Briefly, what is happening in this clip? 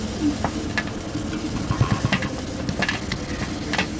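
Tap water running into a stainless steel sink while a sponge scrubs the basin, with scattered light knocks against the metal.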